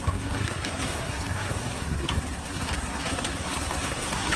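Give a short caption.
Motorcycle-and-sidecar tricycle running along a bumpy dirt track: a steady engine drone with scattered knocks and rattles from the ride.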